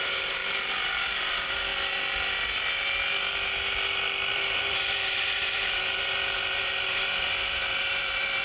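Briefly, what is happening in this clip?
Electric Align T-Rex 450 RC helicopter hovering: a steady whine from its brushless motor and spinning rotors in several tones at once.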